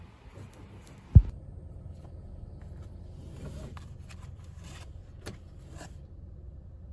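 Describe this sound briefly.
Low, steady rumble of a car heard from inside the cabin.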